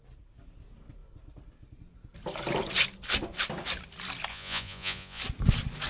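Water splashing and sloshing in quick, irregular strokes, starting suddenly about two seconds in. Before that there are a few faint high chirps.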